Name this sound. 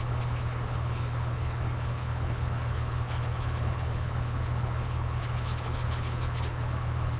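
paintbrush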